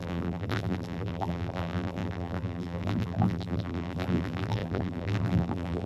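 Wind on the microphone and water around a boat at sea, over a low steady hum, with scattered small clicks and knocks.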